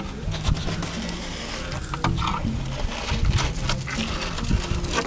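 Rust flakes crumbling off a rotted-through steel rocker panel and pattering onto asphalt, a string of irregular small clicks and crackles.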